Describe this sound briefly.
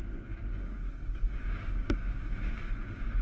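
Wind buffeting a helmet-mounted action camera's microphone, with the rumble of a mountain bike rolling down a grassy slope.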